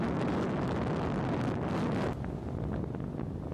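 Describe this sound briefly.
Heavy wind buffeting the microphone over the running outboard motor and rushing water of a bass boat at speed.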